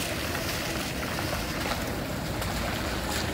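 Leafy weeds and stalks rustling and crackling as they are pulled up and torn out by hand, a few sharp snaps scattered through, over a steady background hiss.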